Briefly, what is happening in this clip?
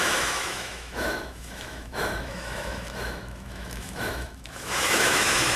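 A man blowing hard into a large plastic bag to inflate it with his breath.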